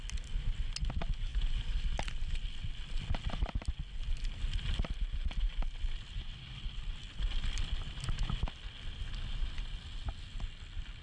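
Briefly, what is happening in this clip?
Mountain bike ridden fast over a dirt trail: wind rumble on the microphone and tyre noise.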